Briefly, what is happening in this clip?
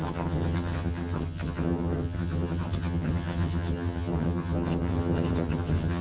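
Commencal Meta TR 29 mountain bike ridden fast over rocky trail: a continuous loud rattle of tyres, chain and frame, full of rapid small knocks and clacks over a low rumble.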